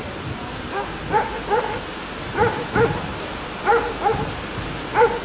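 Small dogs yapping: about eight short, high barks, some coming in quick pairs, over a steady background hiss.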